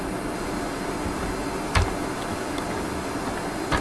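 Two short sharp clicks at a computer, one about two seconds in and a fainter one near the end, over a steady background hum.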